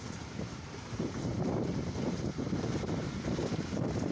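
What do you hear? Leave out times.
Wind buffeting the microphone on a moving motorcycle, over the bike's engine and its tyres running on an unpaved gravel road.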